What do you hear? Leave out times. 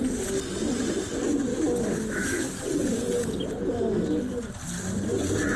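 A loft of domestic pigeons cooing all at once, many low overlapping coos forming a continuous warbling chorus.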